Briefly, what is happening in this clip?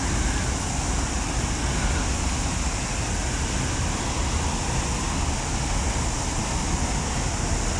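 Okere Falls on the Kaituna River: a steady, unbroken rush of white water.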